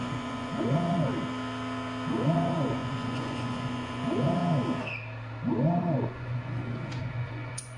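Stepper motors of a converted Kingroon KP3S Pro S1 pick-and-place machine whining as the head moves from position to position. There are four moves, each a tone that rises and falls in pitch as the motor speeds up and slows down, over a steady electrical hum.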